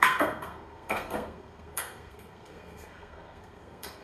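Table tennis ball clicking against paddles and a wooden dining table in a quick rally, about six sharp hits in the first two seconds, then a pause with one faint tick near the end.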